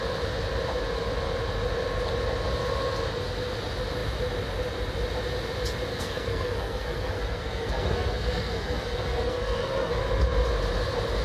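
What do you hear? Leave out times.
Train running along the track, heard from inside the driver's cab.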